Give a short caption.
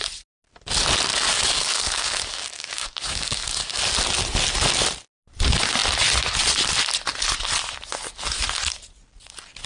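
Packaging of a MacBook Air box being torn open and crinkled by hand: scratchy tearing and rustling in several stretches, broken by sudden short silences.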